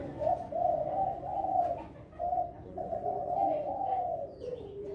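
Kelantan tekukur, a spotted dove strain, cooing in long rolling phrases, with a short pause about two seconds in and a lower drawn-out note near the end.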